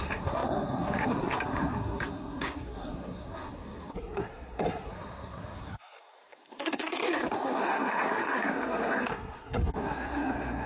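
Skateboard wheels rolling over rough asphalt with a steady grinding rumble, broken by several sharp clacks of the board against the pavement. The rolling drops out briefly just past the middle, then comes back loud.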